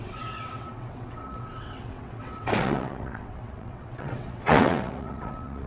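Forklift running with a low hum and a short, repeated warning beep as it moves a load of drywall, with two loud bangs about two seconds apart in the middle.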